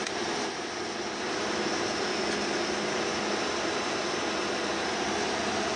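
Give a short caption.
Bullard Cutmaster 42 vertical turret lathe running with its large table spinning: a steady mechanical hum and whine from the drive.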